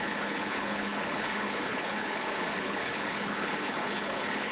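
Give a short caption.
CNC roll turning lathe taking a cut on a large metal roll: a steady cutting noise with a constant machine hum, unchanging throughout.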